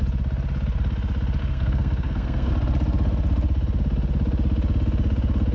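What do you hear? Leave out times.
Dirt bike engine running close to the microphone while riding a dirt trail. The revs rise and fall with throttle and gear changes.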